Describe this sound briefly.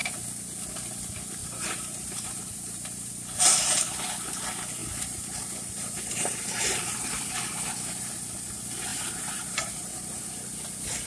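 Hamburger patties sizzling over the open flames of a gas grill, a steady hiss. A few short scrapes and clicks of a metal spatula on the grate break in.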